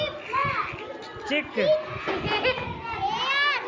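Young children's voices calling out words, high-pitched with rising-and-falling pitch, with other children's voices in the background.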